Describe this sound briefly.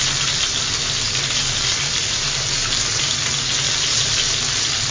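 Meat and vegetables sizzling on an electric tabletop grill plate.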